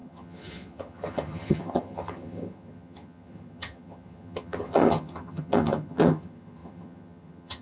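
Hands and tools working under a car's dashboard while fitting a small amplifier: rustling and scattered clicks, then three louder knocks about four and a half to six seconds in.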